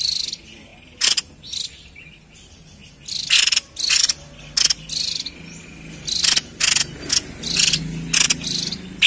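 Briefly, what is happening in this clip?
Caged tepus dada putih babbler calling: a long series of short, sharp, harsh calls in quick runs, with brief pauses between the runs.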